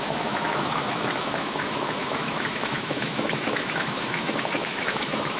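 A cat lapping milk from a saucer: faint, soft wet clicks of the tongue, several a second, irregular.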